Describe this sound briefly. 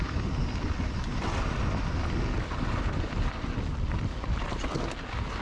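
Mountain bike riding fast over a rough dirt trail: steady wind rush on the microphone, with tyre noise and the bike rattling over bumps in many short clicks and knocks.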